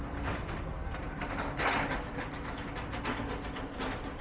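Street background noise: a steady low rumble and faint hum, with one short loud noisy burst about two seconds in and a few faint clicks.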